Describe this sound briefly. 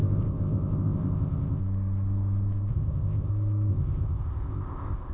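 Volkswagen Polo sedan's engine heard from inside the cabin while driving.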